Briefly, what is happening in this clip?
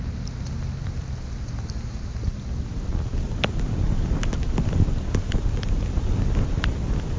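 Wind buffeting the microphone as a steady low rumble.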